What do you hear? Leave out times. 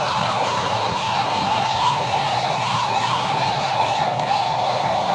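A loud live punk band playing: a dense, unbroken wall of distorted guitar noise with a held, wailing tone over rapid low-end churning.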